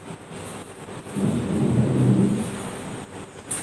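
A low rumble that swells about a second in and fades out about two seconds later.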